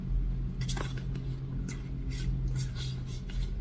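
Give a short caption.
Small album photocards being handled and shuffled in the hands: faint, irregular light clicks and scrapes of card against card, over a low steady hum.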